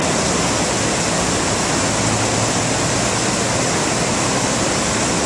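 Muddy floodwater from typhoon rain rushing down a stepped concrete river channel in whitewater, a steady loud rush of water.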